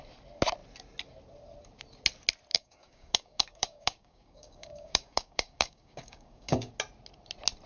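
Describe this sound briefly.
A brittle TV circuit board cracking and snapping under pliers as a piece carrying a copper transformer spool is broken off.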